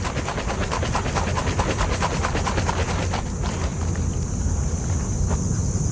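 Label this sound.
shaken jar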